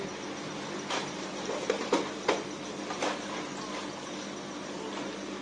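Plastic fish bag being handled at a shop sink: a handful of short sharp crinkles and taps, over a steady low hum.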